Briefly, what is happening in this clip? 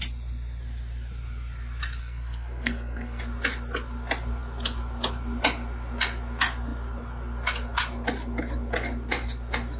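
Steel spatula scrapers tapping and scraping on a steel rolled-ice-cream cold plate as a sheet of frozen cookie ice cream is smoothed and scored into strips.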